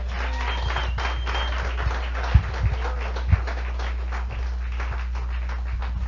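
Audience applauding, a spread of many hand claps, fairly faint, over a steady low electrical hum.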